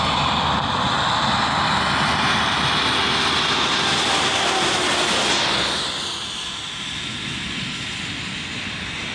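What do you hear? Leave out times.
Road and vehicle noise over a steady rumble of wind on the microphone.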